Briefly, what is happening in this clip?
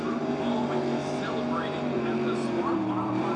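Modified race car's V8 engine held at high revs during a burnout, the rear tires spinning and smoking.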